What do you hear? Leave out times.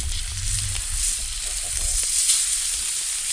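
Rainbow trout frying in oil in cast iron over a campfire.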